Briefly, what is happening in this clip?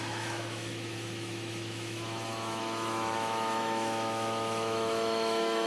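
Multi-axis CNC milling machine cutting a brass part held in a rotary fourth-axis chuck: a steady low machine hum.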